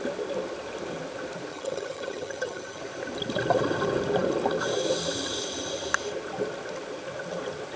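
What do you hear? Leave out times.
Scuba regulator breathing heard underwater.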